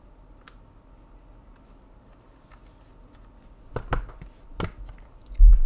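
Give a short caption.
Soft handling of trading cards with a few light clicks.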